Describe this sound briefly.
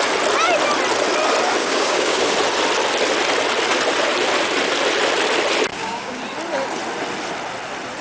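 Swimming-pool water splashing over a steady rush of running water.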